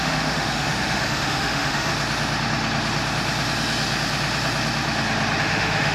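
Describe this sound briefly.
Farm tractor's engine running steadily under load as it powers the hydraulic loading crane.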